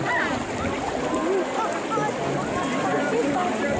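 Background chatter of several people talking at once, voices overlapping.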